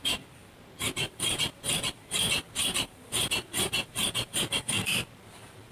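Large tailor's shears cutting through cloth along a marked line, a quick run of snips about four or five a second, the last the loudest, stopping just after five seconds in.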